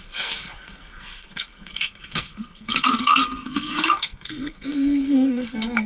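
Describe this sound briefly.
Cooking noises: scattered light clicks and knocks of pots and utensils.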